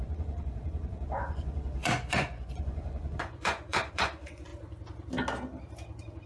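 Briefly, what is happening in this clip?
Hand tools cutting into a pine post: two stretches of rapid scraping, sawing-like strokes with a short pause between them.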